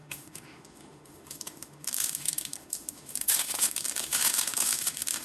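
Foil wrapper of a Pokémon trading card booster pack crinkling and tearing as it is ripped open by hand. The crackle starts about two seconds in and is loudest near the end.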